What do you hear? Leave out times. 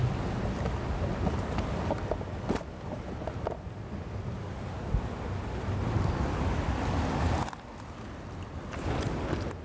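Steady rushing of a river in spring flood, with a few sharp clicks of a plastic tackle box being handled and opened.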